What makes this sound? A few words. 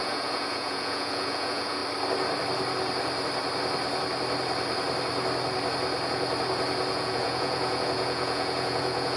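milling machine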